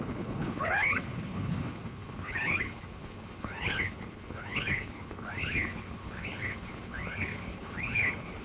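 An animal calling over and over: about ten short, high cries that come closer together as they go, over the steady hum and hiss of an old film soundtrack.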